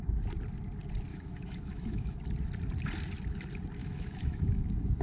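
Wind rumbling on the microphone aboard a small boat, with water sloshing and a few light knocks.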